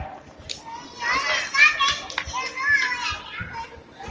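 Children's voices calling out and chattering, high-pitched, from about a second in until shortly before the end.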